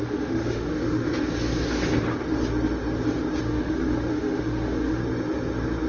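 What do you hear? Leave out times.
Window air conditioner running with a steady hum.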